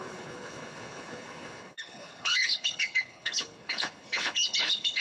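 Bald eagle calling: a rapid run of shrill, high chirping notes that starts about two seconds in, after a quieter stretch.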